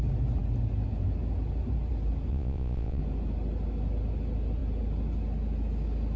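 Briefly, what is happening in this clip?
Toyota HiAce minibus's diesel engine and road noise heard from inside the cabin while under way.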